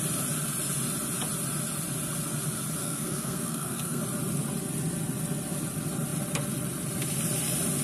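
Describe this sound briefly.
Steaks sizzling over open flames on a barrel grill: a steady hiss over a low rumble.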